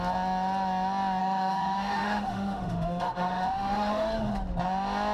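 Honda Civic rally car's engine held at high revs under hard driving, heard from inside the cabin, with two brief dips in pitch.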